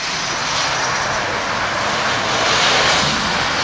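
Embraer E-190's twin turbofan engines on landing, a steady rushing jet noise that swells about three seconds in as the airliner touches down and lowers its nose onto the wet runway.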